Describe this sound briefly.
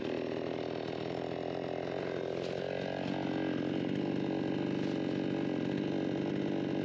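Two-stroke gas chainsaw running at high revs while cutting through a small tree trunk. Its pitch drops and climbs again several times as it bites into the wood and is revved back up.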